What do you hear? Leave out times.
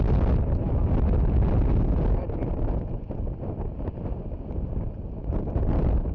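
Storm-force wind of about 40 to 45 mph blowing hard over the microphone: a loud, deep rumble of wind noise that swells and eases from gust to gust.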